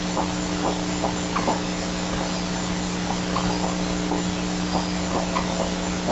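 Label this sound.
eaglet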